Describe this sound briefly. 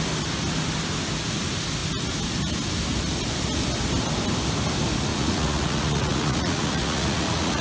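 Steady rush of ocean surf and a waterfall pouring from a sea cliff onto the beach.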